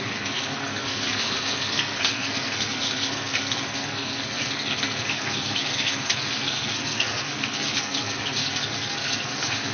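Spice-coated Bombay duck (lote fish) pieces frying in shallow oil heated until smoking in a nonstick kadai: a steady sizzle with scattered small crackles and pops.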